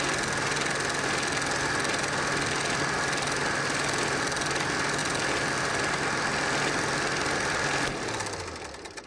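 8mm film projector running with a steady mechanical whir and fast clatter. About eight seconds in it is switched off and winds down, its hum falling in pitch, with a few fading ticks at the very end.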